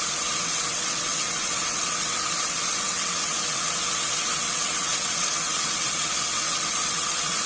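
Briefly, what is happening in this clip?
Horizontal band sawmill cutting through a heavy log block. It makes a steady, even hiss with a few held tones underneath.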